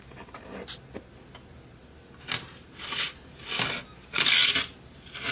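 Handling noise from a phone being turned and repositioned: a few clicks, then five short rubbing, scraping sounds, the longest about half a second.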